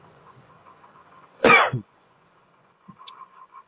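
A man coughs once, sharply, about one and a half seconds in. Faint, evenly repeated high chirps continue in the background.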